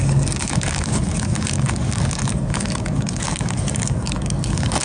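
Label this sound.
plastic bag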